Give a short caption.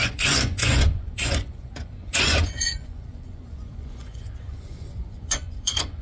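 Half-inch impact wrench run in a series of short bursts, zipping a nut down onto a shock absorber's lower mounting bolt.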